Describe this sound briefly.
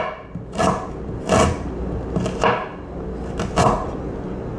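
Chef's knife slicing fresh ginger on an end-grain wooden cutting board.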